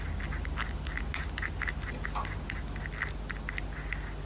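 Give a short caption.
Paintbrush stirring and dabbing watery paint with purple wax flecks in a plastic palette well. It makes faint, irregular small wet clicks and taps, dozens spread throughout.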